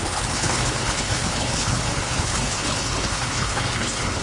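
Thick onion-tomato masala with egg halves sizzling steadily in a nonstick pan over the gas flame. Near the end, thick first-extract coconut milk is poured in from a cup.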